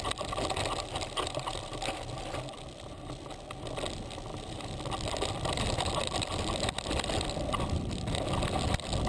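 Mountain bike riding fast down a dirt trail, heard from a camera on the handlebars: knobby tyre noise on dirt, the bike rattling over bumps, and wind rumbling on the microphone. A sharp knock comes about eight and a half seconds in.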